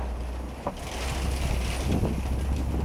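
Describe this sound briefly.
Open-sided safari ride truck driving over a rough, bumpy track: a steady low rumble with rattles and a few sharp knocks as the vehicle jolts.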